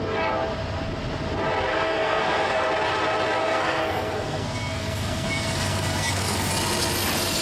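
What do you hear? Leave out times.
Freight train passing a grade crossing.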